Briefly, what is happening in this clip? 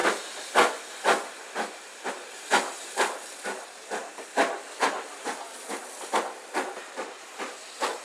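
Steam locomotive starting away: a steady hiss of steam escaping around its cylinders with two single exhaust chuffs.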